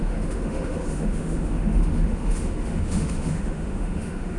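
Metro train running through a tunnel, heard from inside the carriage: a steady low rumble, with a cluster of sharp clicks and squeaks from the wheels on the rails about midway.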